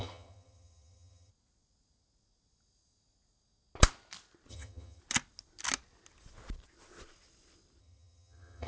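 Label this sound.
suppressed rifle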